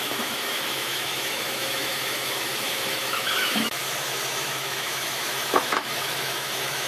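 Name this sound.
jointer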